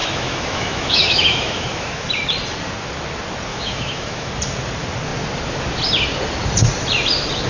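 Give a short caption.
Woodland songbirds chirping.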